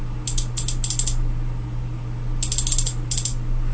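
Two quick runs of faint, rapid clicking from a computer mouse, about half a second in and again near three seconds, as a value is adjusted in the software. A faint, steady low hum lies underneath.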